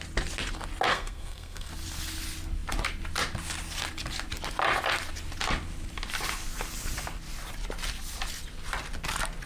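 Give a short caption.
Tarot and message cards being gathered up off a table by hand: a run of light slides, taps and papery scrapes.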